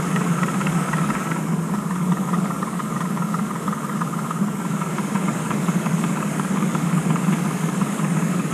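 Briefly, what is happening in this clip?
OO gauge model Class 08 diesel shunter moving slowly along the sidings with a van in tow. It gives a steady low hum with a faint rapid clicking.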